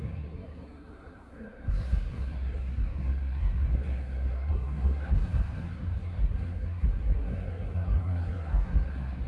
Huashan 1914 Creative Park - Soundwalk
Holiday crowds, Sound Test, Sony PCM D50 + Soundman OKM II
Taipei City, Taiwan